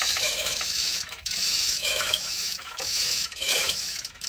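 Rhythmic rasping, rattling mechanical strokes, about one every second and a half, each lasting about a second, from hand work on metal parts.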